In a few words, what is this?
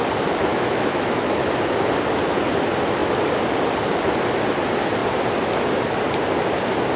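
river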